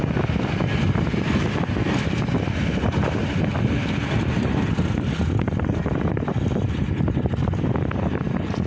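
Heavy diesel machinery engine running steadily, with wind buffeting the microphone.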